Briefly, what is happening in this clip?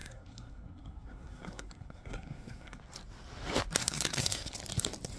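A person chewing and crunching food close to the microphone, in irregular crunches.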